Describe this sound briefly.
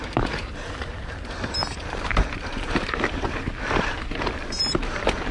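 Mountain bike riding over a rocky trail: a continual rattle of clicks and knocks as the tyres and bike hit rock, with a couple of sharper knocks standing out.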